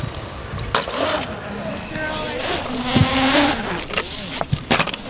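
Kick scooter rolling on a concrete skate park surface, its wheels whirring, with sharp clacks of the scooter hitting the concrete about a second in, near the middle and near the end.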